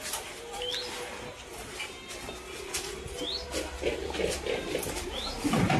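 A bird calling faintly, a short rising chirp heard three times a second or two apart, over faint scattered knocks.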